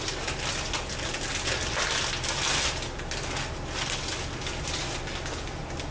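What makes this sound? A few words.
workbench handling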